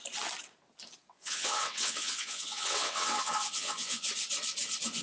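Hands rubbing decoupage paper down onto a flowerpot: a few short scrapes, then from about a second and a half in a fast, continuous run of papery rubbing strokes.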